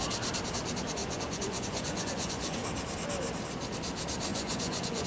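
Colorless blender pencil rubbed over colored pencil on paper in rapid back-and-forth strokes, a soft scratchy rasp as it blends yellow into blue. The strokes grow fainter after about three seconds.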